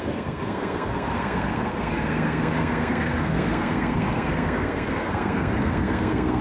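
Road traffic on a busy multi-lane street: cars and vans driving past with engine hum and tyre noise, a low engine drone coming in about one and a half seconds in and growing a little louder.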